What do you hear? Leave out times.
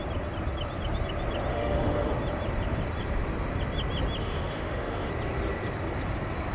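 Jet airliner engines running.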